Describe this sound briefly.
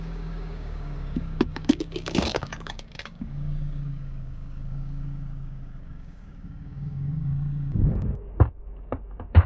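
A car engine runs throughout, its pitch rising and falling as the car creeps forward.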